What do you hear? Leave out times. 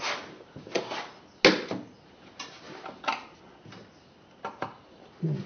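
Scattered clicks, knocks and clatter of hands and hand tools working on parts in a car's engine bay.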